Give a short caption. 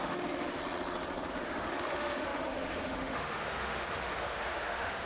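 Summer insects chirring steadily at high pitch with a light repeated tick.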